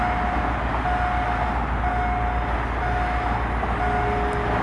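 Low, steady rumble of a distant train approaching, with a single beeping tone that repeats about once a second throughout.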